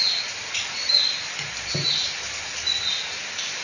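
A small bird chirping over and over: short, high, slightly falling chirps less than a second apart. A dull knock about two seconds in.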